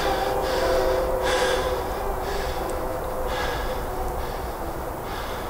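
A man breathing hard in short, gasping breaths, about one a second, growing fainter toward the end.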